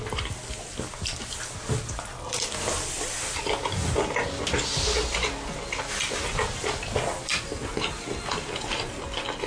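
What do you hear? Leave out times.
Close-up mouth sounds of biting and chewing sauce-coated shrimp: wet smacks and clicks.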